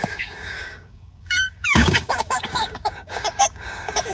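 Plastic bottle tossed in a bottle flip, landing with a thunk about two seconds in and then knocking over and clattering a few times: a missed flip.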